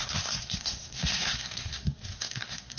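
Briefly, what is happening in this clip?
Foil wrapper of a trading-card pack crinkling and tearing as it is pulled open by hand, in an irregular run of sharp crackles.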